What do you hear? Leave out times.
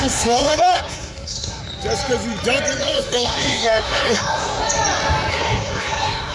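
Basketball bouncing on a hardwood gym floor during play, with voices calling out over the game.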